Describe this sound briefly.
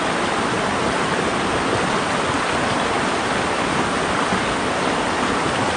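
Creek water rushing over rocks in riffles and small cascades, a steady, unbroken rush.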